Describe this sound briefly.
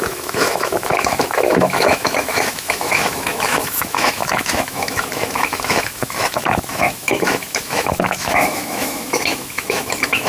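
A person biting and chewing watermelon and konjac jelly close to the microphone: a steady run of irregular mouth clicks and smacks.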